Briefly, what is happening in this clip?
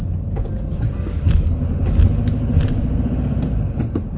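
Low, steady rumble of a car being driven, heard from inside the cabin, with a few light clicks.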